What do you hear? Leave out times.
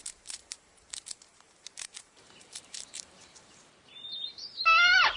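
Quick, irregular crunching clicks of a chipmunk gnawing peanuts. Later comes a palm squirrel calling.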